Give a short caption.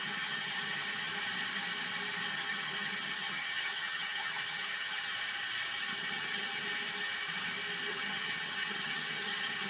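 Bathroom sink faucet running steadily, its stream splashing over hands and into the basin.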